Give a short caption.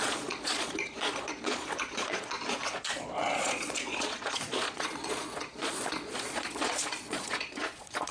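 Crinkling and tearing of crisp fried chicken being handled and pulled apart.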